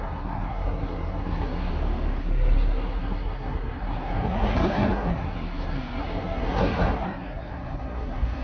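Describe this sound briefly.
Car driving in city traffic.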